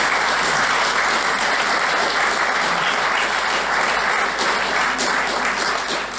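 Audience applauding at the end of a talk, a steady clatter of many hands that tapers off near the end.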